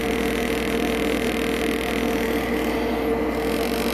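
Steady faint hum with a light hiss underneath, holding one even tone with no clicks or tool strokes.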